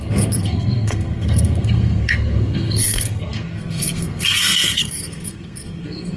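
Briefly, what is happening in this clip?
Miniature stainless-steel toy utensils being set down on a concrete floor and knocking against each other: a few light metallic clinks and scrapes at uneven intervals.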